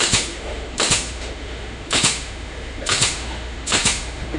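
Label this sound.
electric drill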